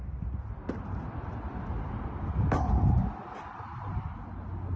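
A basketball striking a steel hoop ringed with sharpened nails: a light knock about half a second in, then a sharp clang about two and a half seconds in that rings briefly. Low wind rumble on the microphone rises near the end.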